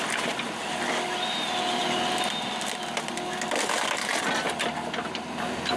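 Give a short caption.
Lasco Roli 10 hydraulic screw cone splitter on a mini excavator boring into a large beech round: the wood cracks and splinters again and again as it is torn apart. Underneath runs the steady hum of the excavator and the splitter's hydraulic drive.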